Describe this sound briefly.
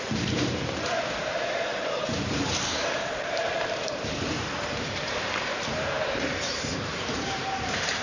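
Ice hockey arena crowd noise: many voices swelling in a repeating pattern, like fans chanting. Over it come sharp clacks and thuds of sticks, puck and bodies against the ice and boards.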